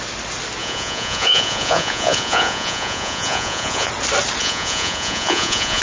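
Saint Bernard puppies giving a few short yelps and grunts close together, the first the loudest, about one and a half seconds in, with a few fainter short sounds later.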